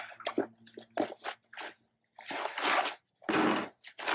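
A bag being rummaged through by hand: a series of short rustles and soft knocks, the loudest about three and a half seconds in.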